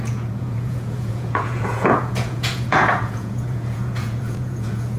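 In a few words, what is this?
cutlery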